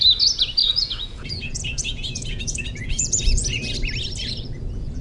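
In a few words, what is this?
birds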